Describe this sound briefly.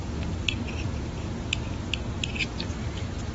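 Light, scattered clicks and ticks of small 1969 VW Beetle speedometer parts being handled and fitted together during reassembly, over a steady low hum.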